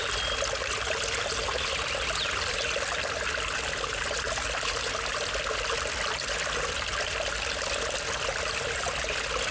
Bubbling waterfall, small stream, Údolní, Praha, Czechia - Bubbling waterfall, small hillside stream
This small stream runs from the top of hill near here to the river Vlatava. Through Branik town it flows out of sight or hearing in pipes underground. But here it still tumbles down the steep hillside. In two places it slows to form dark ponds amongst the trees where sometimes visited by a couple of mallard ducks. This waterfall is just above the lower pond and makes a nice bubbly contrast to the constant traffic noise of the area.
Praha, Česko, 6 April